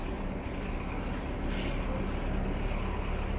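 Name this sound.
heavy vehicle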